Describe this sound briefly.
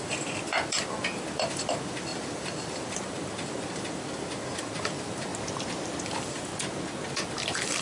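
Scattered clinks and knocks of a metal ladle and spoon against an aluminium cooking pot as the stew is stirred.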